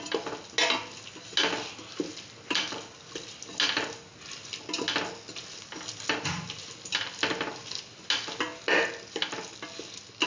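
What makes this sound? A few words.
stirring spoon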